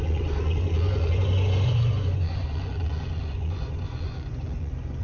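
Rock-crawling buggy's engine running under load as it climbs a steep rock ledge, the revs rising about one and a half seconds in and then easing back.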